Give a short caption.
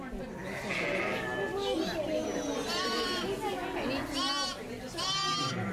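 Newborn lamb bleating.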